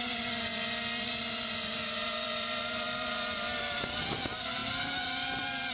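FPV250 quadcopter's four brushless motors (1806, 2400Kv) and propellers whining steadily in flight, heard close from the camera on the airframe. The pitch dips briefly about halfway through, drops a little later, and climbs again near the end as the throttle changes.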